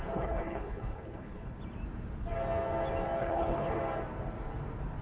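Air horn of an approaching CSX freight train's lead locomotive, a chord of steady tones sounding in separate blasts, as at a grade crossing. One blast ends about half a second in, a second runs from just before the middle to about three-quarters through, and a third starts near the end, over a low rumble.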